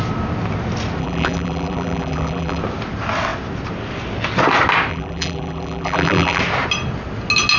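Grocery packages and plastic food trays rustling and clattering as they are handled and set down, then chopsticks clinking against a ceramic plate, with a brief ringing, near the end.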